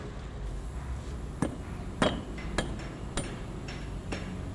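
Steel hammer striking a drift punch held against a Kenter anchor-chain joining shackle, driving its tapered pin. Sharp metal-on-metal strikes with a short ring, roughly every half second, starting a little under one and a half seconds in.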